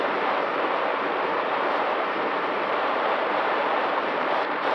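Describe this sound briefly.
Steady rush of air over the onboard camera of a Volantex Ranger 1600 RC plane in flight, with a faint steady hum from its electric motor and propeller.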